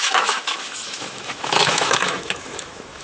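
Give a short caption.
Scattered light clicks, knocks and rustles of a whole roasted lamb being handled on a metal hook.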